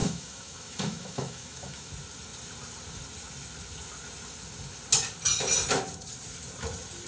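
Dishes and cutlery clattering and clinking during washing-up, over a steady hiss. There are a few separate clinks early on and a longer bout of ringing clatter about five seconds in.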